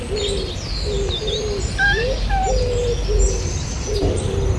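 Dove cooing: a run of short, low, repeated notes, with small birds chirping higher up.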